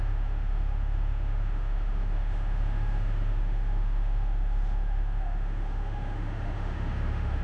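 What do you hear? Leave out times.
Steady city street traffic noise, with the constant drone of a large vehicle engine running close by.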